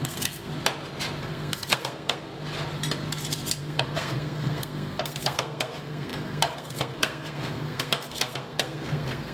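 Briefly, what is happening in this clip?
Two metal spatulas chopping, scraping and tapping on a steel cold plate as freezing ice-cream base is worked into rolled ice cream, giving quick irregular clicks and clacks, over a steady low hum.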